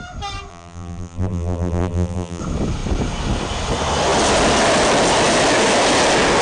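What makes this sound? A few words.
train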